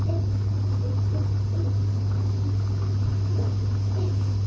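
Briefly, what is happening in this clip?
Stovetop pressure cooker on a gas hob steadily hissing as steam escapes under full pressure, with a low steady hum underneath.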